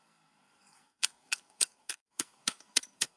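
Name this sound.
hoe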